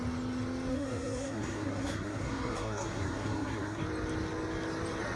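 Porsche car engine pulling under acceleration from the driver's seat, its note climbing slowly and dropping at a gear change as it begins and again near the end.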